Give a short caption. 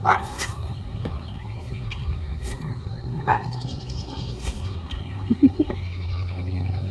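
Outdoor evening ambience.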